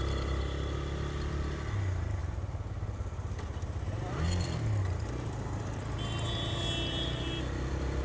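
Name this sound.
motorcycle engine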